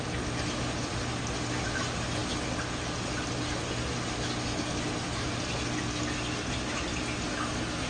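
Aquarium pumps and filtration running: a steady low hum with water trickling and splashing over it.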